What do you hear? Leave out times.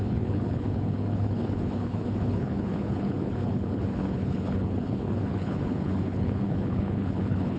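DJI Phantom 2 quadcopter's four motors and propellers buzzing steadily, loud and close.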